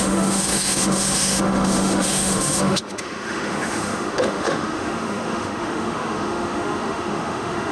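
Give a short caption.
Drill press switched on with a click and running while sandpaper is pressed against a wooden dowel spinning in its chuck, a rasping hiss that comes and goes over the motor hum.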